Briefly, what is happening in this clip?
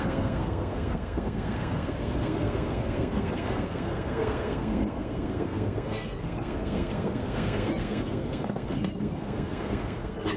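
CSX freight train of boxcars rolling past close by: a steady loud rumble with the wheels clattering over the rails.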